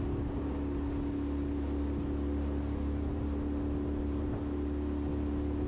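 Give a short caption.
Outboard motor of a small aluminium bass boat running steadily at cruising speed, with a constant hum and low rumble over the hiss of water and wind.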